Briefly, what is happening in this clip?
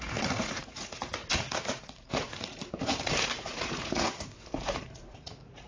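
Clear plastic packaging wrap being cut and pulled off a cardboard box, crinkling and tearing in irregular bursts.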